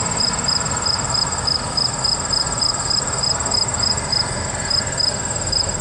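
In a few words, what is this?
cricket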